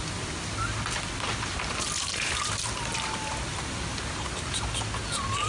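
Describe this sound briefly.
Puppy whimpering while being bathed: a few short whines.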